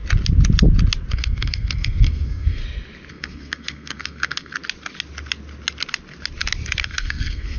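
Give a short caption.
Piezo igniter of a long-nosed utility lighter clicked over and over in rapid, irregular runs as its trigger is pressed without the lighter catching.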